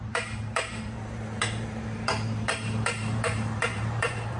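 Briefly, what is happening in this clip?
A hammer tapping a cylinder head down over its studs on a 1936 Ford flathead V8.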